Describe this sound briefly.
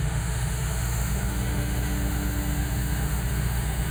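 A backhoe loader's diesel engine and a Jeep's engine idling together: a continuous, even low rumble with no revving.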